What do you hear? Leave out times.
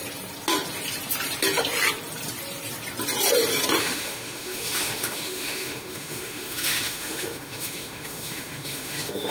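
Perforated metal skimmer scraping and knocking against a metal cooking pot as raw chicken pieces are stirred into frying masala, with a sizzle underneath.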